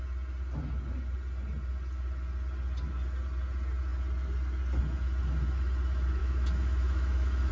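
Komatsu WA180 wheel loader's diesel engine running with the throttle opened, its sound building slowly and steadily; the engine has a rod knock.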